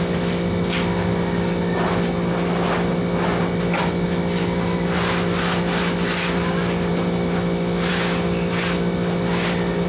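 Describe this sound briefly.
Steady low electrical hum under repeated little groups of short, rising high chirps.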